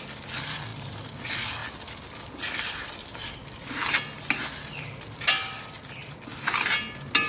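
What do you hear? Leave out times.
Steel spoon stirring and scraping lemon pickle in a cast-iron kadai, with irregular clinks and scrapes against the pan. Under them runs a low sizzle of the lemons cooking in hot sesame oil.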